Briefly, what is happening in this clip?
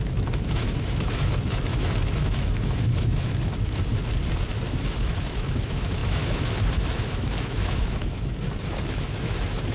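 Heavy rain pelting the roof and windshield of a moving car, heard from inside the cabin as a steady dense patter. Under it runs a constant low rumble from the car on the wet road.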